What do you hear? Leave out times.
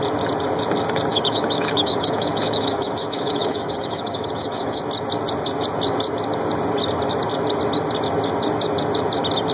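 A brood of wood duck ducklings peeping continuously.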